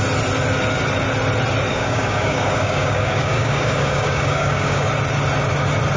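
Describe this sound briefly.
Paper plate making machines' motors running with a steady low hum, with no separate pressing strokes.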